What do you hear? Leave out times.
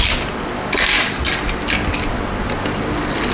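Toy cars rolling down a wooden board, several runs in turn.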